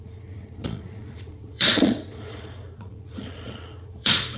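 Cutters nipping through the corroded nickel strip that joins the cells to a lithium-ion battery's circuit board: two sharp snaps about two and a half seconds apart, with a faint click before the first.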